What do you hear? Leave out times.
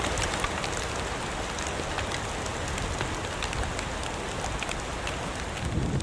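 Hailstorm pelting an osprey nest and its camera: a dense hiss of falling hail and rain, peppered with sharp clicks of hailstones striking.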